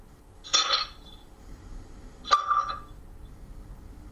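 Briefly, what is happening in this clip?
Ghost box (spirit box) sweeping through radio stations.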